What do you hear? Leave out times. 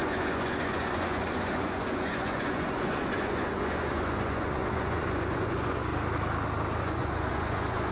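A Sonalika DI-745 III tractor's diesel engine running steadily under load, driving a threshing machine through its PTO shaft. The thresher's mechanism adds a steady whirring rush over the engine's low hum.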